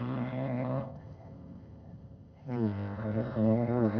warnemünde, westmole - kreuzfahrtschiff läuft aus
warnemünde, westmole: kreuzfahrtschiff läuft aus